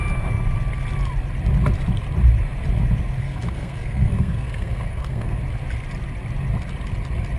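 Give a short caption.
Kayak paddle blades dipping and splashing, with water lapping at the hull, over a steady low rumble.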